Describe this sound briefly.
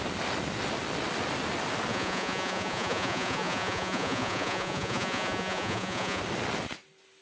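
Plasma cutter (Everlast 50-amp inverter) cutting through a metal strip.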